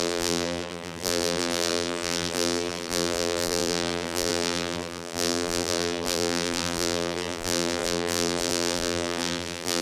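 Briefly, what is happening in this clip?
Fireworks going off in a loud, dense, unbroken barrage of crackling and rapid popping.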